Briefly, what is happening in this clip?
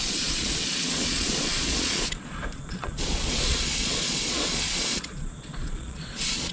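Iwata gravity-feed airbrush spraying a thin coat of white opaque paint, hissing in bursts.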